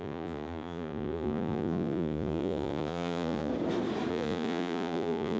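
Cosworth DFV V8 racing engine idling, its revs wavering up and down slightly, growing louder about a second in.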